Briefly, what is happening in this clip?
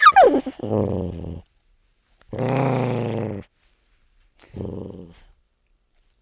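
Small dog growling in four short low bouts.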